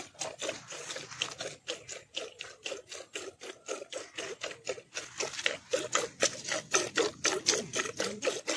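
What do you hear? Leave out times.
Cow being milked by hand into a steel pot.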